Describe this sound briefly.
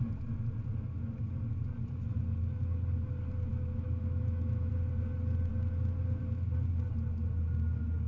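Rally car engine heard from inside the cockpit under steady load.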